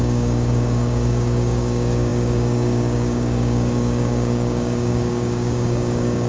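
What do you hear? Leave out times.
Steady electrical mains hum over a faint hiss, with no programme sound.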